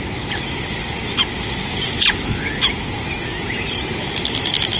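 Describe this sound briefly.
Wild birds giving many short chirps and calls, scattered through the whole stretch, over a steady high insect drone.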